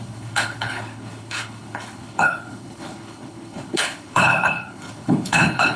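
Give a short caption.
A metal spoon clinks and scrapes against a stainless steel saucepan as zucchini bread batter is scooped out and tipped into a glass mixing bowl.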